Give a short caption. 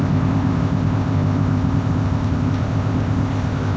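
John Deere 1188 combine harvester running steadily under load while cutting and threshing wheat: a continuous engine and threshing-drum drone with a strong low hum.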